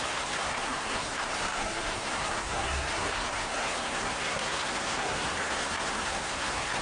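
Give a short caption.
Steady heavy rain falling on leaves and ground: a dense hiss full of fine drop taps.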